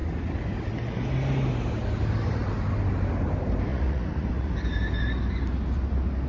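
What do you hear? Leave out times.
Street traffic.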